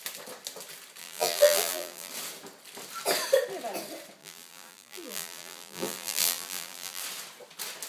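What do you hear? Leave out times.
Wrapping paper tearing and rustling in several short bursts as presents are unwrapped, with a few short vocal sounds mixed in.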